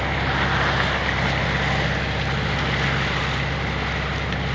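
Small motorboat under way at speed: its engine drones steadily under the rush and splash of water churning along the hull.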